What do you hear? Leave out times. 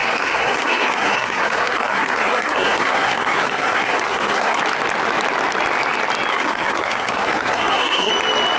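Concert audience applauding steadily, the clapping running unbroken, with voices calling out and scattered high cheers through it.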